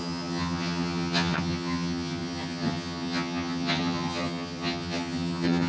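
A pickup truck driving slowly past, a low engine hum with a hiss of tyre and road noise, broken by scattered sharp clicks.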